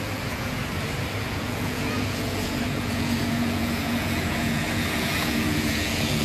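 Steady low rumble of wind buffeting the microphone over outdoor background noise, with a faint steady hum from about one and a half seconds in until near the end.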